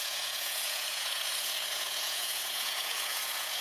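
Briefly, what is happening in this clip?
Tuned Fendt 926 tractor's diesel engine running flat out under load as it drags a braking sled down the pulling track. The pitch wavers up and down as the revs rise and fall.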